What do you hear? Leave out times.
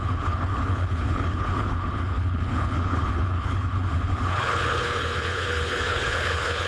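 Single-engine aerobatic propeller plane's piston engine and propeller running steadily in flight, with heavy wind rush over the wing-mounted microphone.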